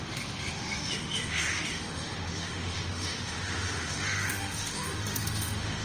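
Birds calling outdoors, with many short chirps and two louder, harsher calls about one and a half and four seconds in, over a low steady hum.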